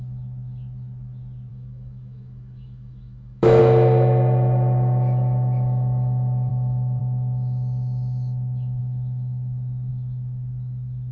wasserorchester, wasser gong
H2Orchester des Mobilen Musik Museums - Instrument Wassergong - temporärer Standort - VW Autostadt
weitere Informationen unter